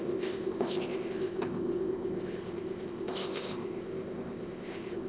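Steel ladle stirring and scraping cubed pumpkin in a metal kadai, with brief scrapes about a second in and again past three seconds, over a steady hum.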